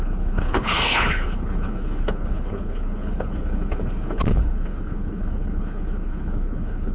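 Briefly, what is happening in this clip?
Truck's diesel engine idling steadily, heard from inside the cab.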